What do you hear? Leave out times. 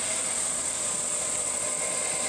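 Engine of a minibus approaching on a road.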